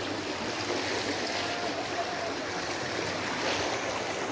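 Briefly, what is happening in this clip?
Brown floodwater rushing down a flooded tarmac street, a steady churning noise of fast-moving water.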